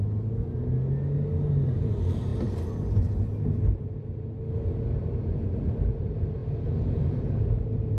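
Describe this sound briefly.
A car's engine and tyre noise heard from inside the cabin while driving, a steady low hum whose pitch rises and falls a few times as the car speeds up and slows.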